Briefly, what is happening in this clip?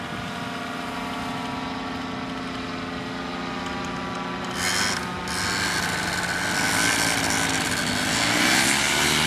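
Paramotor engine and propeller running at a low throttle with a wavering pitch.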